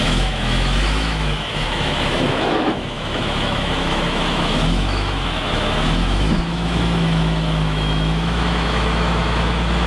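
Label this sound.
truck engine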